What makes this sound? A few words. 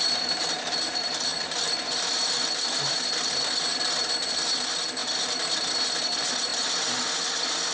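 metal lathe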